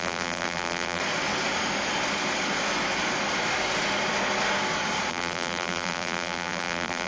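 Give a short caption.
Abrasive grinding wheel grinding the surface of a large round steel billet turning on drive rollers: a loud, steady grinding noise with a low machine hum beneath.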